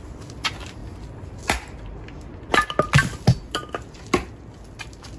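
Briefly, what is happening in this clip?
A blade chopping at a split stick of firewood on a wooden chopping block: sharp knocks.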